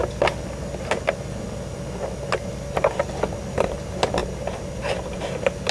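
Scattered light clicks and taps, irregular, about two a second, over a faint steady electrical hum.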